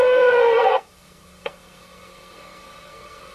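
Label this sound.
hum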